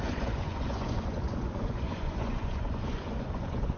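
Steady wind noise buffeting the microphone over the wash of the sea.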